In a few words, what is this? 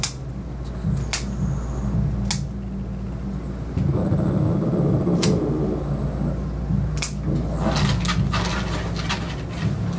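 scissors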